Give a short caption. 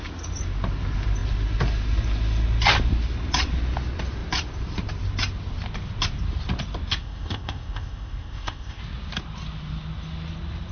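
Scattered sharp clicks and knocks of hand tools and masonry being handled on a building site, some with a short metallic ring.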